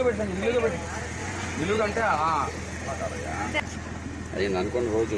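People talking in short exchanges, over a steady low hum.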